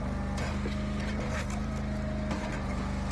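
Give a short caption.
Engine-driven hydraulic log splitter running steadily while red oak rounds crack and split apart on its wedge.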